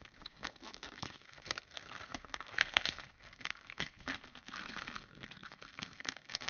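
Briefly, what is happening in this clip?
Lettuce leaves being peeled off the head: a dense run of crisp tearing and crackling.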